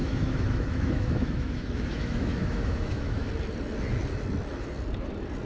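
Steady wind rush buffeting the microphone of a camera on a moving bicycle, a rumble that sits mostly low and rises and falls unevenly.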